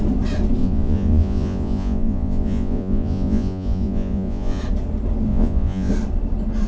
Sound effects > Vehicles
just a quick take during transport
indoor, railway, train